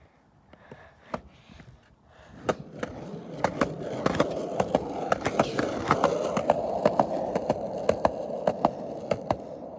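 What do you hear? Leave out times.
Skateboard wheels rolling on a concrete sidewalk: a steady rumble with frequent sharp clacks as they cross the joints between slabs.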